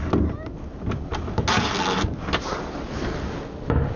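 Cordless drill-driver running in short spurts as it turns a cabinet hinge adjustment screw, with sharp clicks and knocks of the hinge and door, one near the end as the door is pushed shut.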